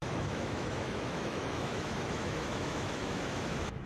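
A fast-flowing, silt-laden mountain river rushing steadily. The sound cuts off suddenly near the end.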